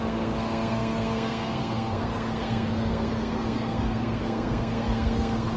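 An engine running steadily with a constant droning hum that neither rises nor falls.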